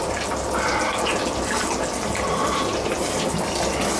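Kettle stew bubbling and simmering: a faint, steady burble with small irregular pops.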